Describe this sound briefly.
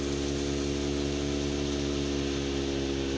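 Tractor-driven wheat thresher running steadily, the tractor engine and spinning threshing drum making a constant hum.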